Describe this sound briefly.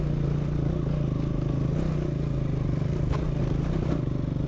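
Motorcycle engine running at a steady pitch while the bike is ridden along a rough dirt track.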